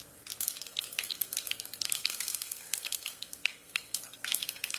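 Mustard seeds spluttering in hot ghee with cumin seeds and dried red chillies in a small tempering pan: irregular sharp pops and crackles over a faint sizzle.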